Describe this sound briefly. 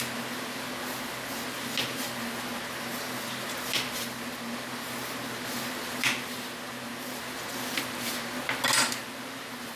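Kitchen knife cutting slabs of raw pork belly on a plastic cutting board.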